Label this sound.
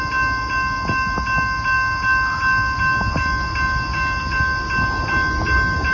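crossing bell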